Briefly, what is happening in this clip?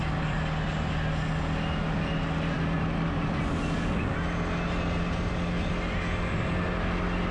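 Motorbike engine running under way.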